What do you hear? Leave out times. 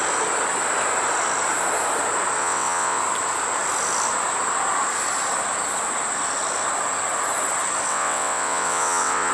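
Steady high drone of insects with repeated chirps, over the rumble of a Loram ballast-washing machine coming along the rails.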